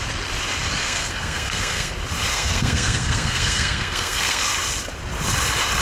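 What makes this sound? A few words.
skis on snow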